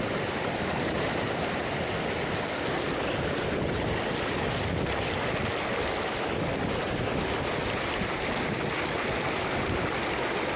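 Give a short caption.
Steady rush of river water flowing through rippling shallows.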